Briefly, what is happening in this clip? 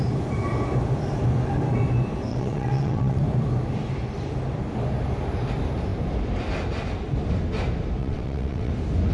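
TTC T1 subway car running through a tunnel, heard from inside the car, with a steady rumble of wheels on track.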